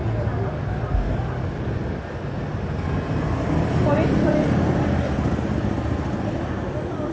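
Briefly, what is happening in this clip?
Street traffic: cars and motorbikes passing at low speed.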